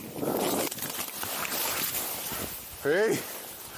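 Snowboard riding through deep powder snow, a hiss of snow that swells and fades in the first second and carries on more faintly, with small crunches. About three seconds in, a short voice calls out, its pitch rising and falling like a whoop.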